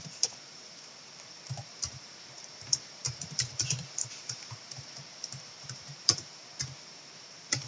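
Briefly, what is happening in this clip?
Computer keyboard typing: faint, irregular key clicks in short runs with pauses between them.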